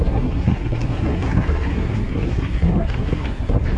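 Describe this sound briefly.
Wind buffeting the microphone of a mountain bike's handlebar-mounted camera during a fast singletrack descent, over the steady rolling of tyres on dirt. Short clatters and knocks come through often as the bike chatters over roots and rocks.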